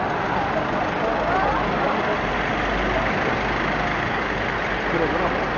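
A column of Mercedes police vans driving past at low speed, a steady mix of engine noise and tyre noise on a wet road, with indistinct voices in the background.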